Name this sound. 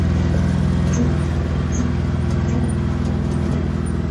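tractor engine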